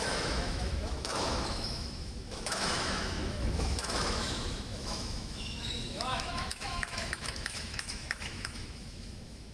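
Squash ball thudding against the court walls during play, among crowd voices echoing in a large hall. Bursts of crowd noise swell in the first half, and a quick run of sharp knocks comes around six and a half to eight and a half seconds in.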